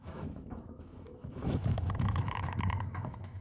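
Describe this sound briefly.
Wood-shaving bedding being scooped out of a plastic cage base.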